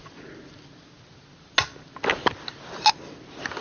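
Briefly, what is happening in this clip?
Four sharp metallic clacks from a 9mm carbine's action.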